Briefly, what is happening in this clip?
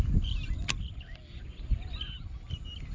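Wind rumbling unevenly on the microphone while a baitcasting rod and reel is cast and worked.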